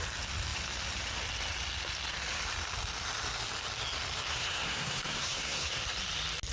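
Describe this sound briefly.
Beef burger and bacon frying in oil in a Trangia pan: a steady sizzle with occasional small pops of spitting fat.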